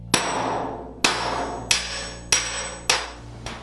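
A hand hammer striking a thin copper sheet shaped over a metal stake: about six blows, a little under a second apart, each leaving a short metallic ring, the last blow lighter.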